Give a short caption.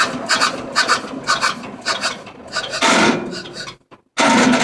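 John Deere R's two-cylinder diesel engine shutting down: its slow exhaust beats get farther apart and fade away as it coasts to a stop.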